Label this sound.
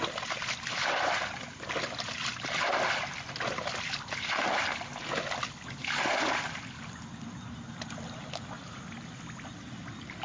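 water splashing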